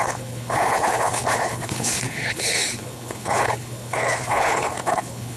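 Pencil scratching on paper in short, irregular strokes as a pair of shoes is drawn, in bursts of several strokes separated by brief pauses.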